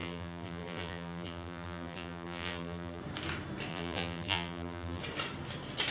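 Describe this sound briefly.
Kinder Surprise foil wrapper crinkling faintly in small, irregular crackles as it is folded by hand around an egg.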